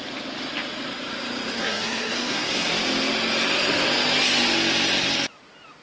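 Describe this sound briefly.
Outdoor harbour noise.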